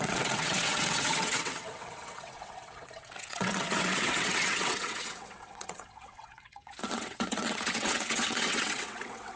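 Rocks and grit slurry emptied from a rock-tumbler barrel into a steel colander over a bucket, three times over. Each pour is a loud clatter of stones on the metal with splashing slurry, tailing off; the second starts about three and a half seconds in and the third about seven.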